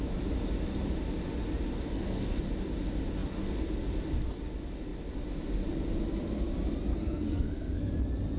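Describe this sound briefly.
Boeing 737-800's CFM56-7B turbofan engines heard from inside the cabin, spooling up for take-off.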